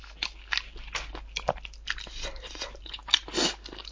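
Close-miked eating sounds of a person biting and chewing food: a quick, irregular run of short wet mouth clicks, with a louder, longer burst of noise about three and a half seconds in.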